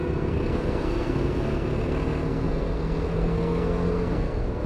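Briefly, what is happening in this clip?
BMW G 310 GS's single-cylinder engine running while riding, its pitch drifting gently up and down with the throttle over a steady low rumble.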